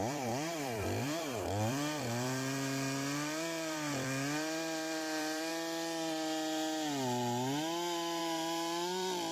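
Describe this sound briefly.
Gas-powered Husqvarna chainsaw cutting into oak, its two-stroke engine held at high revs. The pitch sags and recovers as the chain is loaded in the cut.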